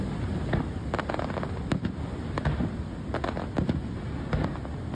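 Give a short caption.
Fireworks display.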